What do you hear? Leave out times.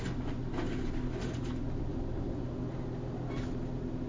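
Mini excavator's diesel engine running steadily, heard from inside the cab.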